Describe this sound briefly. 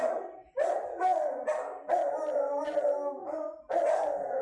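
Two Rottweilers howling together in long wavering calls.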